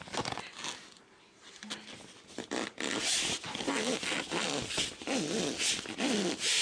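Quick, irregular scraping and rustling as a soft copper refrigerant line is pushed up through a hole, rubbing against wood framing and insulation. The noise is busiest over the second half.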